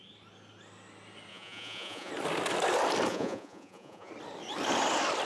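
Traxxas Deegan rally RC car with a Castle brushless motor: a rising electric motor whine as it speeds up, then two loud stretches of the tyres scrabbling and sliding on loose sand and gravel, about two and a half and four and a half seconds in.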